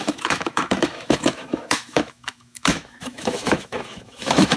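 Plastic DVD cases being handled and shuffled on a paper mailer: irregular clacks and taps of the cases knocking together and being set down, with some paper rustling.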